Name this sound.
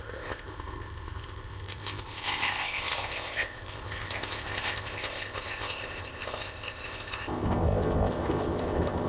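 pouring water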